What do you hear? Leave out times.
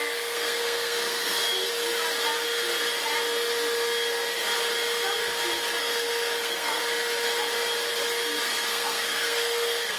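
Dibea F6 cordless stick vacuum switched on.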